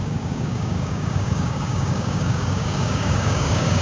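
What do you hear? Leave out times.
Motor traffic: engines passing one after another, the noise swelling and fading as each vehicle goes by, with a low engine hum underneath.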